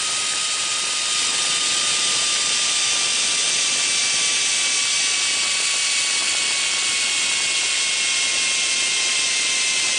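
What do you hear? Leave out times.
Zip line trolley pulleys running fast along the steel cable: a loud whirring whine over a rush of wind.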